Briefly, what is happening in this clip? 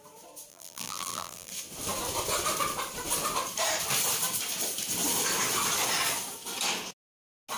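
Country chickens squawking and cackling in alarm while one is grabbed by hand, with its wings flapping.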